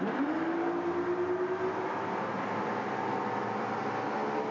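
Twin 200-horsepower Evinrude E-TEC outboards accelerating hard from the start. Their pitch sweeps up quickly, then keeps climbing steadily, over the rush of the wake.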